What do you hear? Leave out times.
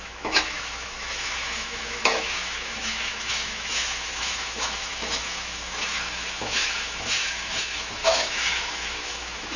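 Metal slotted spoon stirring taro leaves simmering in coconut milk in an aluminium wok, over a steady sizzle. The spoon scrapes and knocks sharply against the pan several times.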